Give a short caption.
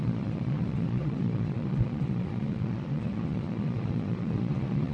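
Cabin noise of a Shinkansen bullet train running at about 280 km/h: a steady deep rumble with a rushing hiss.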